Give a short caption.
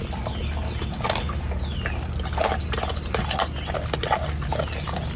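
A pit bull chewing a whole raw chicken: sharp crunches and cracks of bone at irregular intervals, over a steady low hum.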